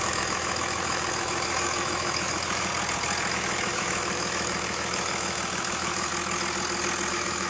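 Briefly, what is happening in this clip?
Pickup truck engine idling steadily.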